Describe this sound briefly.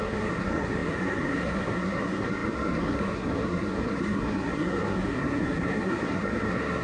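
Steady machine hum under a constant rushing noise, with a few tones held at the same pitch throughout and no change in level.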